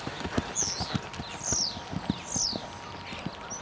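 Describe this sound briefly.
Hoofbeats of a Friesian horse trotting under a rider on a soft sand arena, a faint, uneven run of dull thuds.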